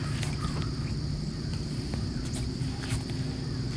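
Insects droning steadily at one high pitch, with a low steady hum underneath and faint irregular clicks.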